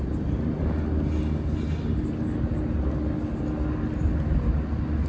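Steady low rumble of outdoor urban background noise, like distant traffic, with a faint steady hum and a brief hiss near the end.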